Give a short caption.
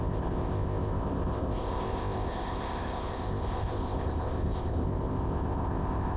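Honda VFR800FI's V4 engine cruising at road speed, under heavy wind rush on the onboard microphone. Its pitch rises gently a few times with small throttle changes.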